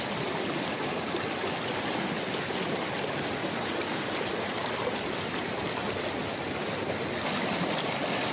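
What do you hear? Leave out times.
Shallow rocky stream rushing and splashing over stones in small rapids: a steady rush of water.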